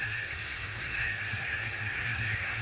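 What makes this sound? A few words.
motorcycle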